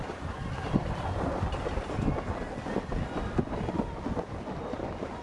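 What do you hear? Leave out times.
Snow tube being towed up a tubing-hill lift, its underside sliding over groomed snow: a steady rough scraping with many small crackles.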